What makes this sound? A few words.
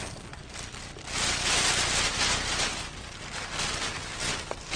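plastic bag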